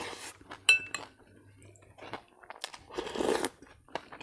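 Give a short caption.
Close-up eating sounds: crunching and chewing crispy fried pork with rice, with several loud slurps of soup from a spoon and small clinks of a metal spoon against a ceramic bowl.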